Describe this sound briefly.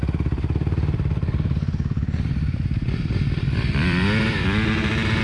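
Off-road dirt bike engines running and revving up and down over and over.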